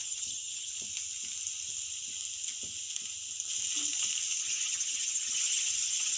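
Grated garlic sizzling in hot oil in a nonstick frying pan, stirred with a silicone spatula partway through. A steady hiss with light crackles, growing slightly louder toward the end.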